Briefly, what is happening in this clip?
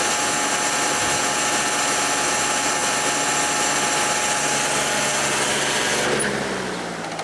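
Vintage Breezemaker electric box fan running steadily on high speed with a loud, even motor hum.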